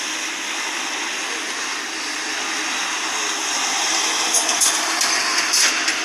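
Boeing 787 airliner's jet engines running at taxi: a steady rushing noise with a low hum. Several sharp clicks come in the last two seconds.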